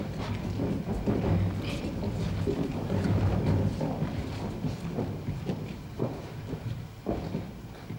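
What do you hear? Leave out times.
Footsteps and shuffling of a group of people walking onto a stage and taking their places.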